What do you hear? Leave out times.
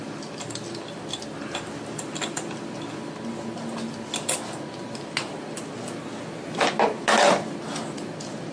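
Scattered small metal clicks and taps as gloved hands fit parts and terminals on the rear housing of an alternator.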